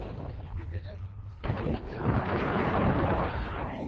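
Wind buffeting the microphone of a selfie-stick camera during a paraglider flight. It grows into a loud, rough rush about two seconds in, with a brief voice in the first second.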